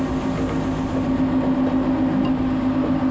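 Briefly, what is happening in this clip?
Twin Mercury outboard motors running steadily at cruising speed, a constant engine drone over the rushing hiss of the hull's wake and spray.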